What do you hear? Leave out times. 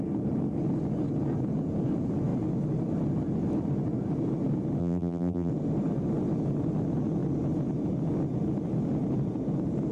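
Steady cabin noise inside a Boeing 757-200 in flight: the low, even rush of its Pratt & Whitney PW2037 turbofan engines and the airflow past the fuselage.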